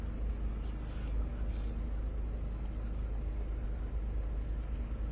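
Volkswagen Passat CC's 2.0 TDI common-rail diesel engine idling, a steady low rumble heard from inside the cabin.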